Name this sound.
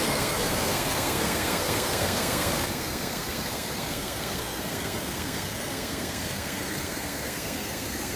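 stream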